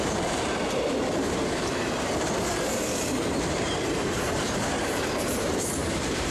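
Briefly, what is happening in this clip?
Freight train of autorack cars rolling past at close range: a steady, loud rumble and rattle of steel wheels clicking over the rail, with now and then a faint wheel squeal.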